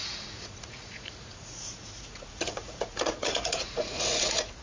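Quick runs of small mechanical clicks from an old BT telephone. They start about two and a half seconds in and stop shortly before the end.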